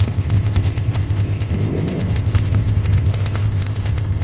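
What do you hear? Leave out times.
Fusilli coated in beaten egg and cheese sizzling and crackling in a hot steel pot as it is stirred with a slotted spoon, over a steady low hum.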